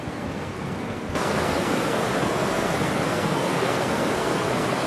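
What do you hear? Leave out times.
Rushing water of a stream cascading over rocks.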